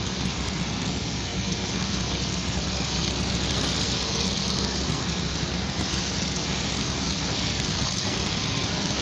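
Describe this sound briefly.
Steady noise of rain and a car driving on wet road, heard from inside the cabin.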